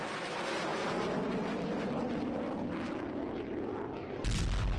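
Aircraft engine noise, a loud steady rush whose pitch slowly bends. About four and a half seconds in comes a sudden deep boom, an explosion.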